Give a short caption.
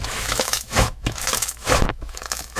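Hands squeezing, stretching and pressing an inflated brown jelly slime with honeycomb sponge pieces mixed in, making sticky crackling and popping clicks in quick irregular runs.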